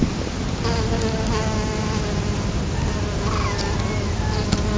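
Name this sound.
hoverfly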